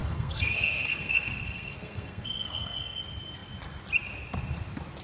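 Basketball sneakers squeaking on a hardwood gym floor, with several short high squeaks and one longer squeak, over the thudding of players running; a single knock sounds about four and a half seconds in.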